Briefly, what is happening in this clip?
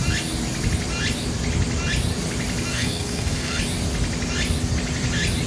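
Insects calling in woodland.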